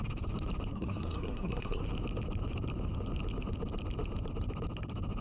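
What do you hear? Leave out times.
ASMR 'helicopter' trigger: a loud, steady, low rumble with a fast flutter in it, like a helicopter's rotor, made close up for sleep and relaxation.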